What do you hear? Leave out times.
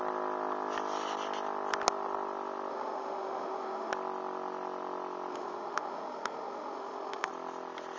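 Rooftop electric motor siren winding down after sounding the fire-brigade alarm, its wail sliding slowly lower in pitch and fading away.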